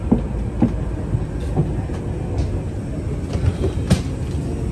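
Steady low rumble with scattered irregular knocks and clatter, from passengers' footsteps and rolling carry-on luggage crossing an airliner's door and jet bridge. The sharpest knock comes about four seconds in.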